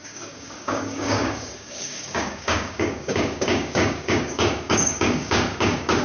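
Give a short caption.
Open palms slapping a large glass mirror panel to press it onto the wall.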